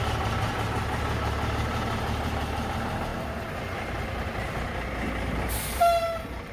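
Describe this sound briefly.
Grain truck's engine running steadily as the truck pulls out.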